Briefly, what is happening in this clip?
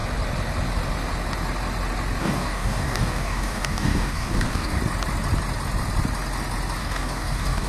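Ford F-550 dump truck's engine idling steadily.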